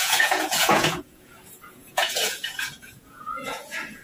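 Hand rummaging among folded paper slips in a bowl: a short rustle with a light knock about a second in, then only faint brief sounds.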